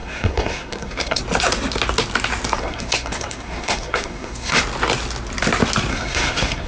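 Clear plastic figure packaging, a blister tray and a thin plastic bag, crinkling and crackling as it is handled and pulled apart. The crackles come irregularly, the loudest one about four and a half seconds in.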